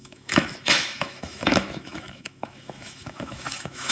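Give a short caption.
Clear plastic wrapping being pulled off a pack of notebook paper sheets, and the sheets rustling as they are handled.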